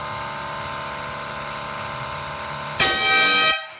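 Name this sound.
air horn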